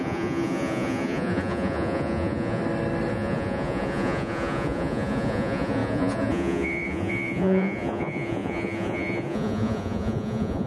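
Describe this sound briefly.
Diesel engines of heavy construction machinery, a wheeled excavator and a compact track loader, running steadily. Backup alarms beep in short runs several times.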